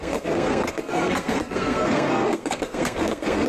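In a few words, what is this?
fireworks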